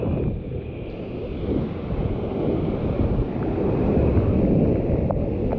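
Rushing whitewater of a steep rapid, with wind buffeting the microphone, growing louder about halfway through as the kayak drops into the foam. Two short knocks come about two-thirds of the way in.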